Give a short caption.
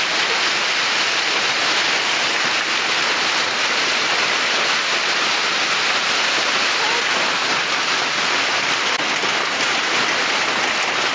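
Hail and heavy rain falling on a roof, a loud, even noise.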